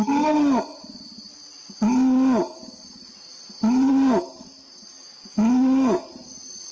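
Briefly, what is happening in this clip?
Orangutan calls.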